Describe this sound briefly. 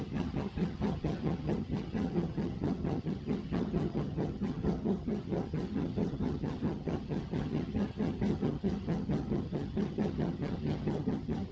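GWR Manor-class 4-6-0 No. 7822 Foxcote Manor working a train, its exhaust beating in a fast, even rhythm over a steady hiss of steam and the running noise of the train.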